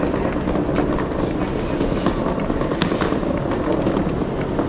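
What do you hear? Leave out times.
Steady, echoing hubbub of a large glass-roofed terminal hall, with scattered sharp clicks and footstep-like taps.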